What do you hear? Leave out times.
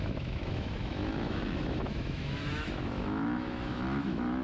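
Dirt bike engine revving hard and climbing in pitch again and again as it runs through the gears, over a steady rush of wind on the microphone.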